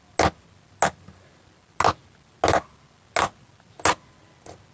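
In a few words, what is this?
slime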